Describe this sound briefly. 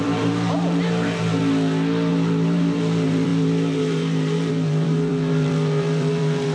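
Mud bog truck engines at high revs, with tyres churning through mud.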